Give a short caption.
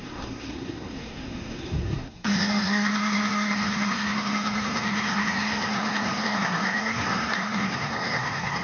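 Scattered knocks and scrapes as cooked tomatoes and onion are tipped from a bowl into a glass blender jar.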